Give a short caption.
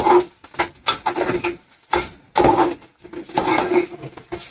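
A spoon stirring and scraping in a pressure cooker in quick, uneven strokes, with a low ring from the pot on each stroke, as washed moong dal is mixed into the spiced tempering.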